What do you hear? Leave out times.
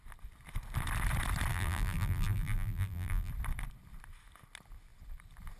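A dog running through tall grass, heard through the camera strapped to its back: rustling, jolts from its strides and wind on the microphone.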